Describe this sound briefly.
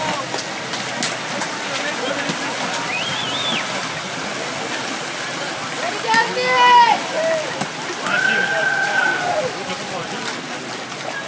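Kayak paddles splashing on open water under scattered shouting from players and onlookers.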